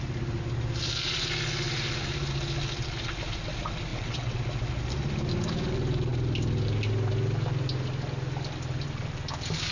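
Batter-coated banana slices sizzling and spattering in hot oil in a wok, over a steady low hum. The frying grows louder a little past halfway.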